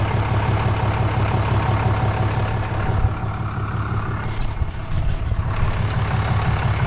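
Truck engine idling, a steady low rumble. About three seconds in it breaks up into irregular low thumps and rustling, like the camera being handled or knocked about.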